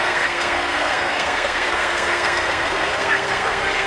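Tatra fire engine running steadily, with a crowd talking behind it.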